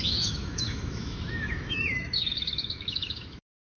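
Songbirds chirping and trilling over a low background rumble, with a rapid run of repeated notes near the end; the sound cuts off abruptly about three and a half seconds in.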